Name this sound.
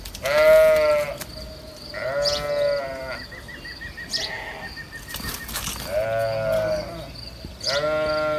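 sheep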